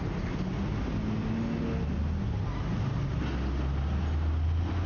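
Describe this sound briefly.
Busy road traffic: diesel trucks and container lorries running and pulling away.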